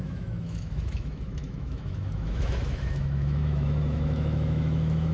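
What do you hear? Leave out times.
Peterbilt 359's diesel engine heard from inside the cab, pulling hard through the gears of a twin-stick transmission.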